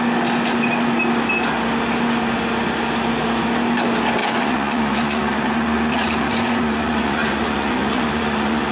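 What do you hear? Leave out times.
John Deere backhoe loader's diesel engine running steadily at constant throttle, with occasional sharp knocks as the boom-mounted sheepsfoot compaction wheel works the dirt.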